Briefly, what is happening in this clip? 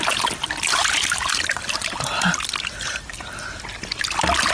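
Hands splashing and squelching in shallow muddy water while catfish writhe and thrash in it, irregular sudden wet splashes and slaps.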